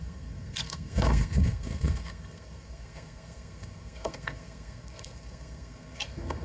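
Bengalese finches' beaks and feet tapping and clicking on hard surfaces, with a cluster of louder knocks about a second in, then scattered single clicks.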